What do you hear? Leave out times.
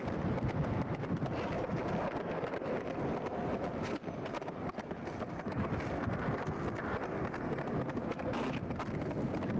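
Skateboard wheels rolling on pavement with a steady rumble, broken by sharp clacks of the board's tail popping and landing.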